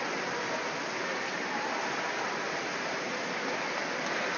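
Steady, echoing wash of splashing from swimmers racing down the lanes of an indoor pool.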